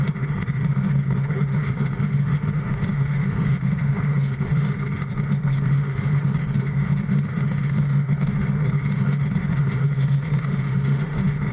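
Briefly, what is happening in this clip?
DN iceboat sailing fast on hard ice: the steel runners make a loud, steady low rumble, with strong wind blowing over the boat-mounted camera.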